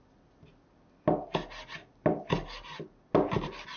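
Large kitchen knife chopping a rolled bundle of leaves on a cutting board. After about a second of quiet come three bouts of chopping, each starting with a sharp knock on the board and trailing into quick scraping strokes.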